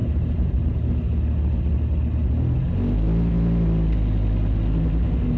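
Dodge Viper SRT-10's 8.3-litre V10 running at low speed, with a brief rise and fall in revs about two and a half seconds in.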